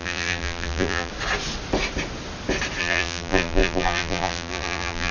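Marker pen writing on a poster sheet: a quick, irregular run of short, faint scratching strokes as a line of words is written out.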